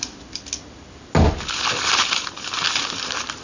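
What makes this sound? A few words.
newspaper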